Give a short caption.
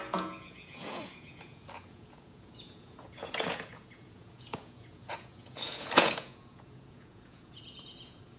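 Stone preform being worked by hand with an antler tool during flintknapping.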